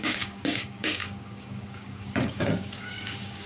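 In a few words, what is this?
wok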